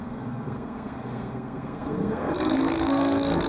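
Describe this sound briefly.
Bass boat's outboard motor running steadily at low speed.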